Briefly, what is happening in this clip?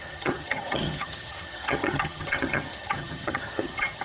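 Basin wrench tightening the supply-line nut on a faucet's threaded shank under a sink. Quick runs of metallic clicking and rattling come as the jaw grips, turns and is reset, in three spells with short pauses between.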